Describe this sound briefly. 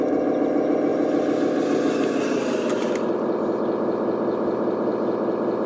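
Remote-control scale Iveco 8x8 truck's simulated engine sound revving up and down.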